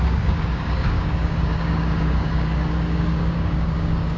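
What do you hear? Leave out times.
Heavy diesel farm machinery running steadily.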